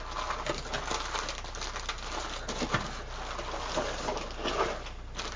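Clear plastic bag crinkling and rustling as a bagged air rifle is handled and lifted from its box. There are many small irregular crackles, with a brief lull near the end.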